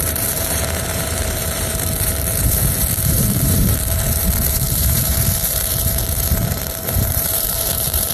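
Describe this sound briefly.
Arccaptain MIG 200 flux-core welding arc at about 120 amps, running one continuous bead on steel bar with a steady dense crackling hiss.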